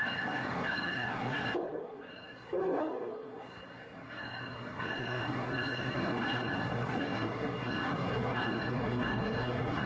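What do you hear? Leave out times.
Amtrak Siemens ACS-64 electric locomotive running with a steady hum and high, held whine tones from its electrical equipment.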